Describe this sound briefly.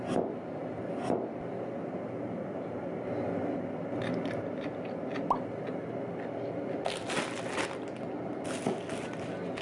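Kitchen knife slicing a radish on a cutting board.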